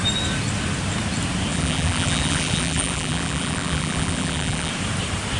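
Steady low rumble of a crowd of motorcycles and scooters idling together, with a general haze of traffic noise.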